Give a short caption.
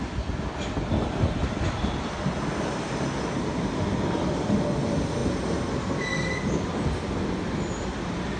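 MBTA Red Line subway train arriving at an underground station platform.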